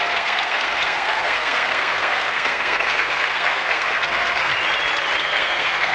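Theatre audience applauding steadily and loudly, with a few cheers rising over the clapping.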